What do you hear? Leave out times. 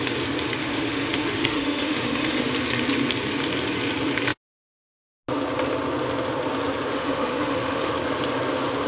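Chicken pieces and mushrooms frying in a pan.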